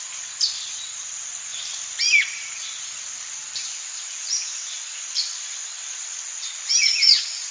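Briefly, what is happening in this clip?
Forest ambience: insects droning steadily at a high pitch.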